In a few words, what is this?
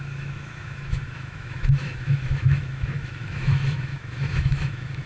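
motorcycle engine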